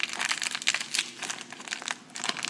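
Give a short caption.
Thin clear plastic wrapper crinkling as fingers work open the bag around a small toy figure. It comes in two spells of dense crackling.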